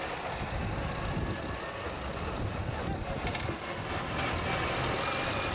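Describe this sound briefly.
Farm tractor engine running steadily as it tows a wooden hay wagon.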